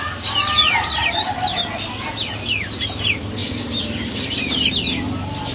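Many small caged songbirds chirping and calling at once, a dense chorus of quick, high, downward-sliding notes, over a steady low hum.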